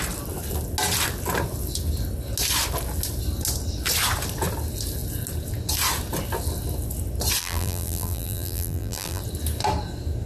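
Spatula stirring and tossing stir-fried rice and glass noodles in a nonstick wok, scraping and tapping against the pan in irregular strokes over a low steady hum.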